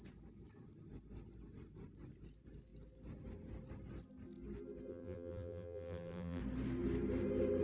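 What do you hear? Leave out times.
A cricket chirping.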